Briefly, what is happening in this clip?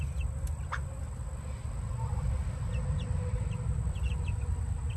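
Half-grown chickens giving short, soft peeps and chirps, scattered all through, over a steady low rumble.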